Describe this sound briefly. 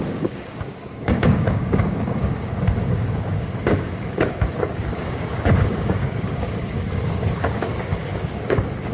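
Aerial fireworks bursting at a distance.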